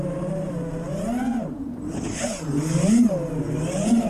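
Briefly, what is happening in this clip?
FPV quadcopter's brushless motors and propellers whining in flight.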